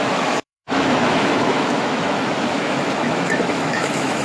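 Steady rushing of a river mixed with onions frying in an aluminium pressure cooker on a portable gas stove. The sound drops out briefly about half a second in, and near the end a steel spatula clicks against the pot as the onions are stirred.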